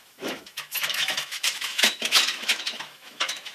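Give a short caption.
Hands working at a glass shelf: many small clicks and taps as light-strip wires and clips knock against the glass.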